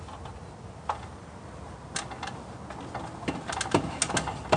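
Scattered clicks and knocks, thickening in the second half into a quick run of sharper clanks, as an aluminium stepladder is climbed and a wooden swarm trap box is carried up and bumped against it.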